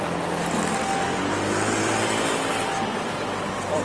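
City street traffic noise: a motor vehicle's engine hum close by, strongest around the middle, over the steady rumble of road traffic, with passers-by's voices mixed in.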